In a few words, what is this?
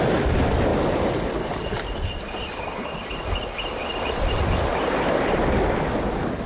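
ocean waves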